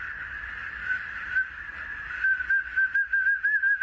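A German Shepherd blowing a small metal whistle held in its mouth: one long, loud, high whistle tone that breaks into a rapid warble about halfway through.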